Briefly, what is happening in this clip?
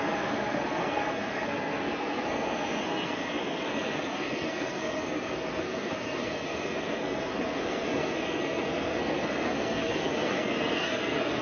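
KTX-Sancheon high-speed train running along a station platform.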